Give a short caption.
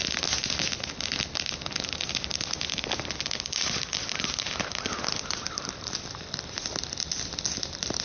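Wood bonfire crackling, a dense, irregular run of sharp snaps and pops.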